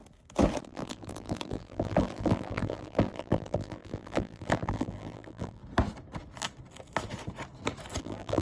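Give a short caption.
A cardboard LEGO box being opened by hand: the perforated tabs and flaps torn and pulled open, with irregular sharp snaps and cardboard rustling.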